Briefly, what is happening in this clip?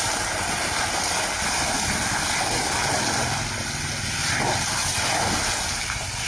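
A water fountain jet spraying and falling onto wet ground, a steady hiss of splashing water.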